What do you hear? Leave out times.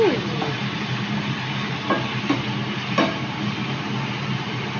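Chicken pieces frying in a non-stick pan, stirred with a wooden spatula: a steady sizzle with irregular knocks and scrapes of the spatula against the pan.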